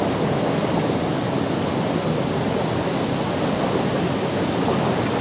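Steady rushing of flowing river water, an even noise that does not change.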